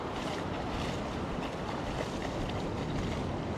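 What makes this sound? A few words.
ocean surf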